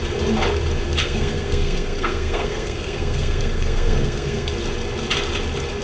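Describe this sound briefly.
Steady machinery hum and hiss of water spray on a pole-and-line tuna fishing boat, broken by occasional sharp knocks.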